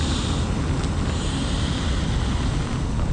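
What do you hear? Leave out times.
Stainless steel kettle heating water on a small camp stove: a steady low rumble with hiss, the water coming up toward the boil.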